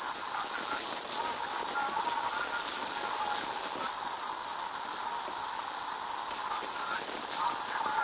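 A loud, steady high-pitched hiss, with faint, muffled tones flickering underneath it.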